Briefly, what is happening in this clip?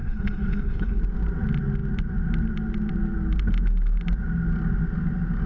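Motorcycle engine running steadily while riding, heard close up.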